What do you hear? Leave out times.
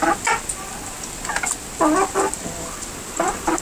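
Hens clucking faintly in short, scattered calls.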